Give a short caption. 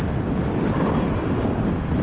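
Airbus A319 airliner's jet engines giving a steady, deep rumble as the plane moves along the ground.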